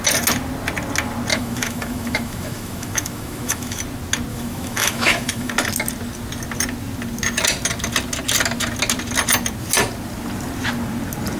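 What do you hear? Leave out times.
Small metal hardware and hand tools clicking and clinking against a scooter's metal rear rack while the trunk base is bolted on with nuts and washers: irregular sharp clicks, some in quick clusters.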